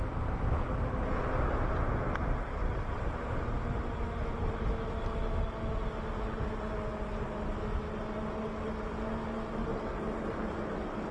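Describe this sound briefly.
Wind buffeting the microphone and tyre rumble from riding an electric bike along a road at speed, with a faint steady hum underneath.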